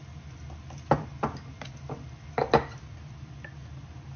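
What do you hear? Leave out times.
Wooden spoon stirring sauce in a ceramic cup, knocking against the cup's sides.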